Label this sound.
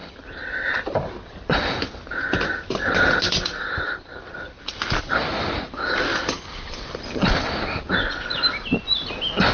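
breathing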